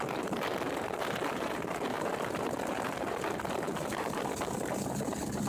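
Motorcycle ridden at cruising speed: a steady rush of wind over the microphone mixed with the engine's running. A low engine hum comes through more clearly near the end.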